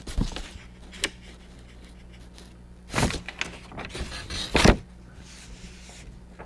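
Handling noises: a few short knocks and rustles, the two loudest about three and four and a half seconds in, over a steady low hum.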